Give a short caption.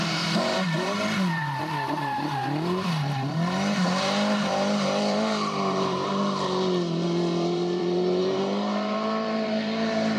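Lada 2107 rally cars' four-cylinder engines driven flat out, the pitch climbing and dropping sharply as the drivers lift, brake and change gear through the corners, with some tyre squeal.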